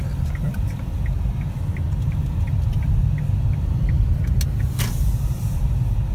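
Low rumble of a car's engine and tyres heard from inside the cabin as it moves slowly while parking, with a faint regular ticking about three times a second. A single click and a short hiss come about four and a half seconds in.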